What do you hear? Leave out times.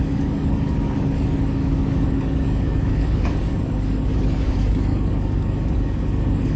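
Detroit Diesel engine of a Flxible Metro transit bus running steadily with no exhaust tip fitted, a loud low rumble heard from inside the passenger cabin.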